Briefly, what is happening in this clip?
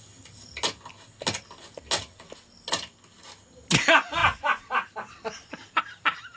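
Two men laughing.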